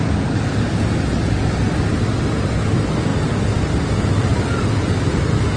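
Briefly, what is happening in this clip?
Steady low rumble of city traffic, with no single vehicle standing out.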